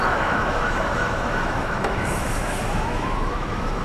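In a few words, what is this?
ambient noise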